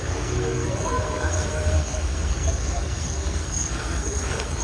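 Crickets chirping: a thin, steady high trill with short regular breaks, over a low hum.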